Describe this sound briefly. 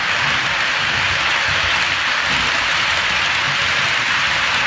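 HO scale model freight train rolling past close by, a steady hiss and clatter of metal wheels on the rails with a few clicks at the rail joints.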